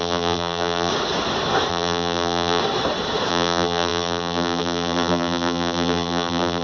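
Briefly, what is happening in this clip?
Passenger train rolling along at low speed, heard from an open coach door: a steady rushing running noise with the steel wheels clattering irregularly over rail joints and points.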